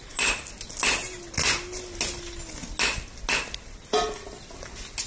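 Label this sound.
knocking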